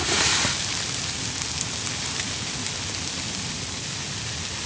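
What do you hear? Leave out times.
Sleety snow pattering steadily, a constant hiss full of fine ticks, with two louder swells of hiss.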